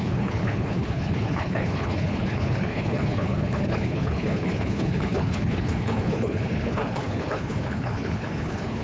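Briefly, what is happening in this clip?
Steady low rumble of an electric MRT train at the station.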